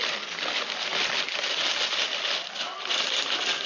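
Plastic snack bag crinkling and rustling as it is handled and opened, in irregular bursts that are loudest about a second in and again about three seconds in.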